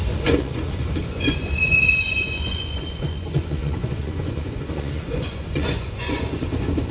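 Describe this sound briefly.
Freight train cars rolling past with a steady rumble, wheels squealing in short high tones that come and go, and irregular clicks and clanks from the wheels over rail joints.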